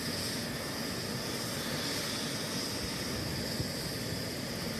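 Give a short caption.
Bell 429 helicopter running on the ground, turbine engines and main rotor turning: a steady high turbine whine over dense rotor noise.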